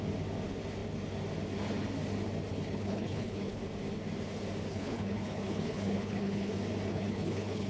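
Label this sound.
elevator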